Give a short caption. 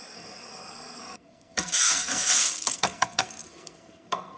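Night insects chirring steadily in a high, even drone.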